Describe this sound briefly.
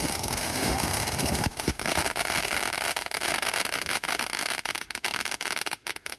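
Ground fountain firework spraying sparks: a continuous rushing hiss full of fine crackles.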